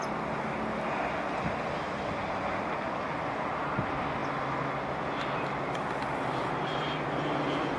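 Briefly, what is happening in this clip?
KT-1B Woong Bee turboprop trainers flying overhead: a steady engine-and-propeller drone.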